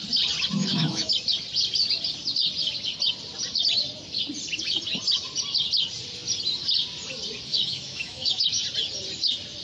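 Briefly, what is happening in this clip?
A flock of small birds chirping continuously, many quick high chirps overlapping, with faint handling sounds underneath.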